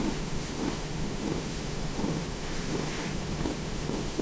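Kitten purring close up while being petted, a steady purr that pulses about two to three times a second.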